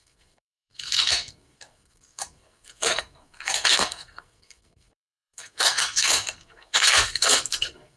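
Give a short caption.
Dry, papery red-onion skin crackling as it is cut and peeled away with a small knife. It comes in short, crisp, irregular spurts with silent gaps between.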